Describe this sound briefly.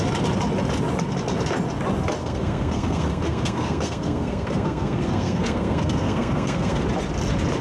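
Narrow-gauge 0-6-0T steam locomotive pulling away with its train.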